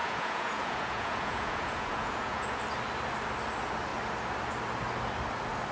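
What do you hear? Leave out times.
Steady outdoor background rush, with faint high chirps a few times.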